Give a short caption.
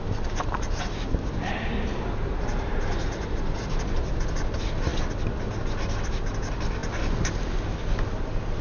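Pen scratching on paper in faint, irregular short strokes as a line of handwriting is written.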